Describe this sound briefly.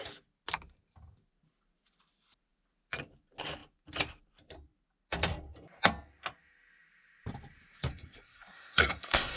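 Kitchen clatter of breakfast things being handled on a camper van's counter and hob: a string of sharp knocks, thunks and clinks.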